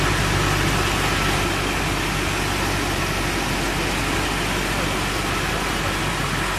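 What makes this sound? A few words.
boat engine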